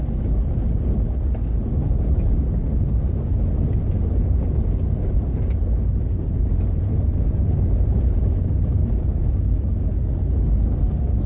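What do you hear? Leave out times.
Daihatsu Terios driving on a rough gravel road: a steady low rumble of engine and tyres, with faint scattered clicks throughout.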